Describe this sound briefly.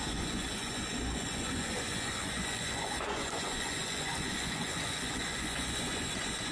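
Steady hiss from the pan on the stove, broken by a few sharp scrapes and taps of a spatula against a nonstick frying pan as a thin rice-flour chapti is loosened and lifted.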